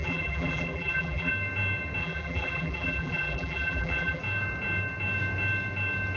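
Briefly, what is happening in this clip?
Freight train rolling past: a steady low rumble of the cars with several constant high-pitched tones held over it.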